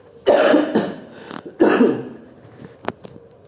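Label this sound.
cough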